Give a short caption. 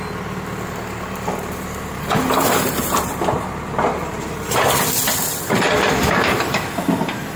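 Caterpillar backhoe loader's diesel engine running steadily.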